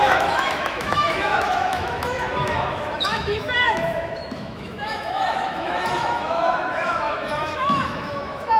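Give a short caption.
Indoor basketball game sounds: a basketball bouncing on a hardwood gym floor amid the indistinct voices of spectators and players, all echoing in a large gym.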